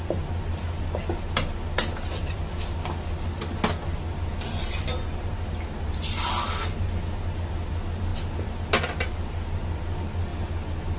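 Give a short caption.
Metal spoon stirring and scraping rice flour and cornstarch in a stainless steel bowl, with scattered sharp clinks of the spoon against the bowl and short scraping swishes as the flour is worked into a wet paste.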